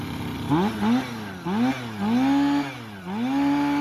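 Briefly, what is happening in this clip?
Robin twin-cylinder two-stroke brush cutter engine starting and running.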